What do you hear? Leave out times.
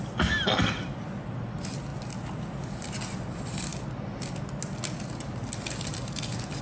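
Plastic model-kit sprues being handled.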